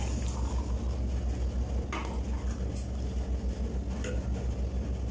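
A steel ladle clinking against a steel saucepan a few times as milky tea is scooped out and poured into mugs, over a low steady hum.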